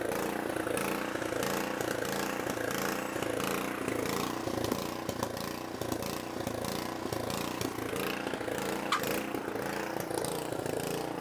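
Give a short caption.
Small engine of a 1986 Troy-Bilt rear-tine tiller being pull-started, with a few short pulls on the recoil starter.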